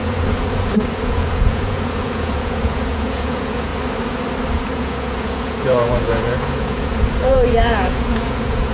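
Many honey bees in flight around a colony during a hive transfer, a steady hum of wings. A sharp click about a second in.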